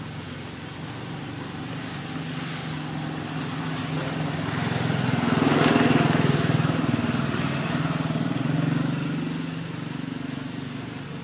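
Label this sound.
vehicle engine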